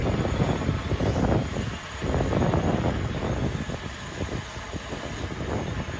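Gusty wind rumbling on the microphone, over the hum of an eight-rotor hydrogen fuel-cell drone hovering overhead. The rumble swells and dips unevenly, easing a little about one and a half seconds in.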